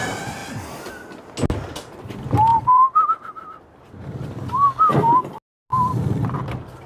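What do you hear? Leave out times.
A person whistling a loose string of short notes, each sliding upward, with knocks in between.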